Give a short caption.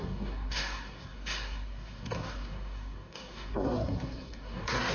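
Snake-handling noises as a black mamba is lifted from a wooden box and pinned with tongs and a hook on a rubber mat: a run of bumps, knocks and scrapes.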